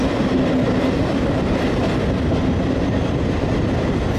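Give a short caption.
A train running on rails, heard from an open window of the moving train: a steady low hum with wheel-on-rail clatter.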